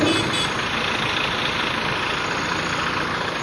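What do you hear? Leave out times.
Heavy diesel truck engine running steadily.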